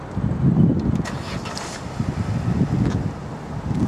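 Low, uneven outdoor background rumble with a few faint clicks about a second in.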